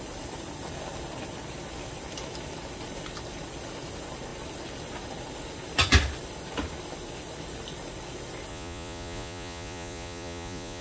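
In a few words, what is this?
spoon and pot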